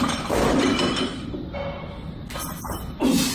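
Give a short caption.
Barbell loaded with bumper plates during clean and jerk lifts: a series of thuds and plate clanks.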